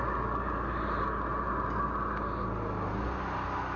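13-horsepower high-pressure sewer jetter running steadily while jetting a drain line; about three seconds in, its engine note shifts.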